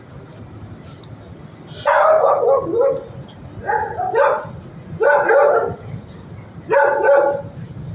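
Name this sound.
dog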